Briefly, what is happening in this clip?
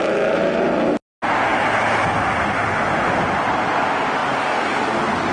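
A car engine accelerating.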